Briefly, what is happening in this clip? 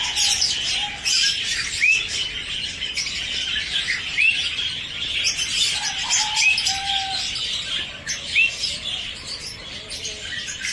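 Small birds chirping and chattering continuously.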